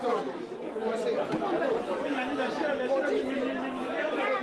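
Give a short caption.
Many people talking over one another in a large hall: indistinct crowd chatter with no single voice standing out.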